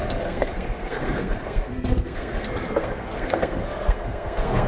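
Specialized Turbo Levo electric mountain bike ridden along a dirt trail: wind rumble on the mounted camera's microphone, tyres on dirt, and frequent sharp rattles and clicks from the bike over rough ground.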